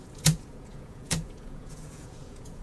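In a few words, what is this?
card case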